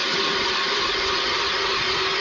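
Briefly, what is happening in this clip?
Power ice auger drilling a hole through lake ice, running steadily.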